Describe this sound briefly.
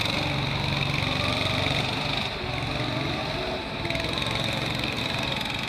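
Small go-kart engines running on a track, their pitch rising and falling as the karts speed up and slow down.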